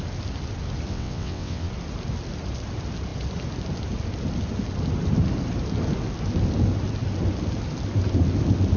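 Steady rain falling, with a low rumble of thunder building about halfway through.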